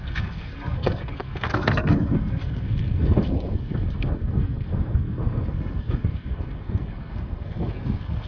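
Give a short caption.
Strong wind buffeting the microphone on an open boat over choppy water, a loud, steady low rumble.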